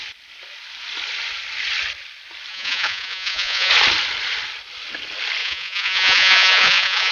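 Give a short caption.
Chicken wings sizzling in a nonstick frying pan. The sizzle swells and fades in waves as a spatula stirs and turns them.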